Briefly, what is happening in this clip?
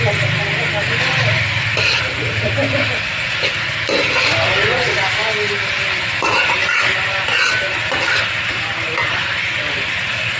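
A metal spoon stirring and scraping a banana blossom sauté in an aluminium wok, with a steady sizzle and scattered sharp scrapes and taps against the pan.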